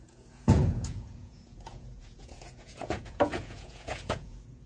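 Handling noises while sorting through old papers and objects on a shelf: a thump about a second in, then several light knocks and rustles.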